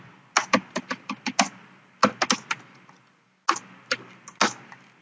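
Computer keyboard typing: three short runs of separate keystroke clicks, with pauses of about half a second to a second between them.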